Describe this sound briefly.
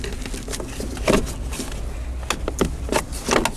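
Gloved hands handling the plastic battery cover and trim in a car's engine bay: scattered clicks and knocks of plastic.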